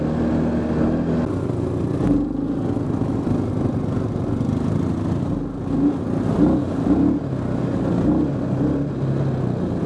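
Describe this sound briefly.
Honda TRX350 FourTrax ATV's single-cylinder four-stroke engine running as the quad rides a rough, muddy trail.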